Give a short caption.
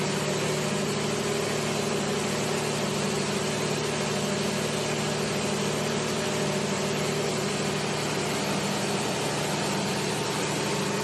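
Ship's emergency generator, an inline six-cylinder diesel engine, running steadily on test after being started from its control panel.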